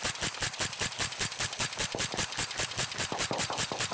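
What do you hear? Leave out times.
AR-15 rifle fired rapidly in semi-automatic.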